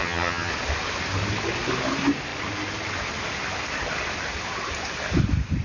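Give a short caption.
Heavy rain and rainwater running in a steady rush as it cascades down a long flight of stone steps.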